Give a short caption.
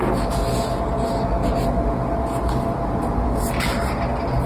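Sketchbook pages being handled and turned: quiet paper rustles.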